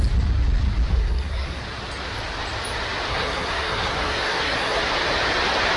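Thunder rumbling low and loud, dying away about one and a half seconds in, over steady rain that keeps falling and builds slightly louder.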